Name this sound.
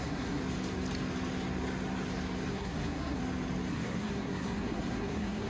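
cooking utensils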